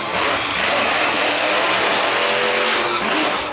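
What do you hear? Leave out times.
Grave Digger monster truck's supercharged V8 engine revving hard, its pitch rising and falling.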